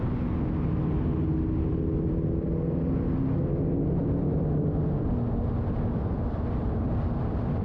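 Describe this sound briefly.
Car driving fast on an expressway, picked up by a camera mounted on its body: a steady wash of wind and tyre noise, with the engine note drifting up and down as the car speeds up and eases off.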